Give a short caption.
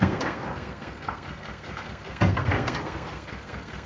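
Heavy thuds of oil palm fruit bunches landing in a steel dump-truck bed as they are pitched up one at a time, about five separate thuds spread irregularly through the stretch.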